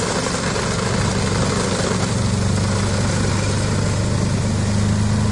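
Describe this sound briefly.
Ferrari 95RS compact tractor's 40 hp Lombardini diesel engine running steadily under load, powering a rear rotary brush cutter as it mows through tall cane and grass.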